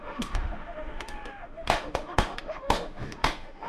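People laughing hard, broken by a run of sharp hand smacks, about nine in all and loudest from about two to three and a half seconds in.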